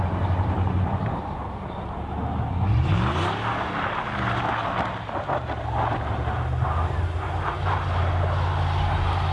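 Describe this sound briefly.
Pickup truck engine revving hard as the truck slides and spins in deep snow.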